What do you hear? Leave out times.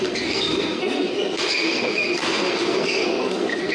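Athletic shoes squeaking briefly on an indoor sports court floor, several short high squeaks, with a few sharp taps.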